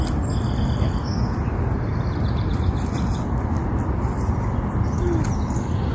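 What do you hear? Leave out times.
Steady outdoor background noise, strongest in the low range, with a few faint bird calls.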